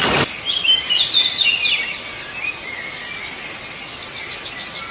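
A short rush of noise, then birds chirping, with the chirps thinning out and growing fainter over a low hiss.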